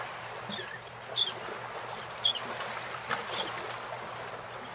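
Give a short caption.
Birds calling over a steady background hiss: short, repeated calls come in a few clusters.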